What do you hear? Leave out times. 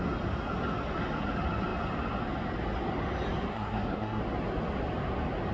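Hyundai Rotem MRT train running along an elevated viaduct, heard from a distance as a steady rumble.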